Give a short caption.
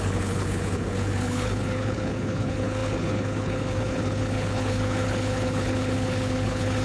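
Case backhoe's engine running steadily while the backhoe arm digs, swings and dumps dirt; its pitch shifts slightly a few times as the load changes.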